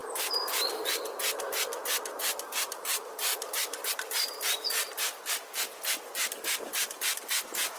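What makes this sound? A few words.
scrubbing brush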